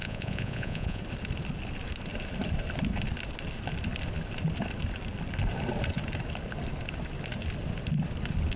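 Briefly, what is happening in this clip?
Underwater crackle of snapping shrimp on a reef, a dense stream of small sharp clicks picked up through a dive camera's housing.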